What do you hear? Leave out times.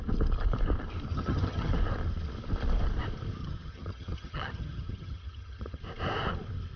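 Stand-up paddleboard under way: paddle strokes splashing and water washing along the board, over a steady low rumble of wind on the microphone.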